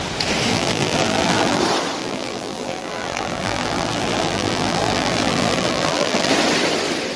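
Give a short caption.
Sea surf breaking and washing up a sandy beach, rising and falling in three slow swells.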